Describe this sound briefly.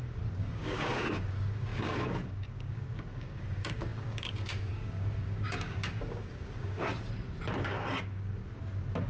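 Steel and friction clutch plates from a Ford 10R80 transmission's CDF clutch drum clinking and clattering as they are pulled out of the drum and handled on a steel workbench, in irregular metallic clanks.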